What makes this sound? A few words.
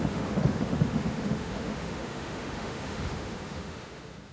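rumble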